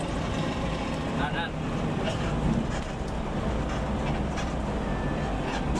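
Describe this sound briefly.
Intercity bus cruising at highway speed, heard from inside the cabin: a steady low engine drone mixed with continuous road and tyre noise.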